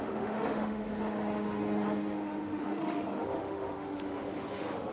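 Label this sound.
engine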